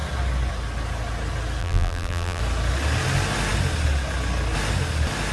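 Car engine running, a steady low rumble with a hiss of noise over it.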